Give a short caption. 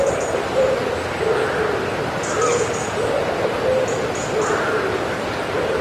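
Outdoor birdsong over a steady background hiss.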